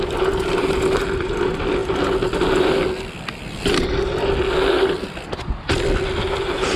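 BMX bike rolling fast over packed-dirt jumps: tyre and riding noise with a steady buzzing hum from the bike that drops out twice, around three and a half and five and a half seconds in, and a couple of brief knocks.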